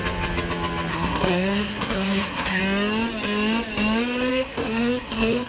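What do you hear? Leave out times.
100-horsepower two-stroke snowmobile engine swapped into a John Deere Gator, revving up and down again and again under throttle.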